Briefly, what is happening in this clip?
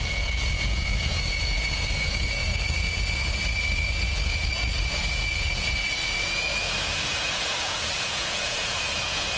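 Large jet engine running steadily at high power, a high turbine whine over a low rumble.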